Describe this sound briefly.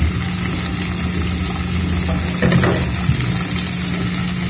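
Onions and garlic frying in a pan.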